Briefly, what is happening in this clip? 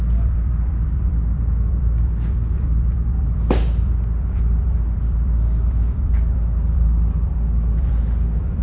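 Outdoor ambience on a walk along a mangrove trail: a steady low rumble.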